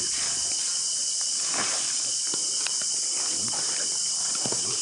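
Steady, high-pitched insect chorus, with faint scattered rustles and taps.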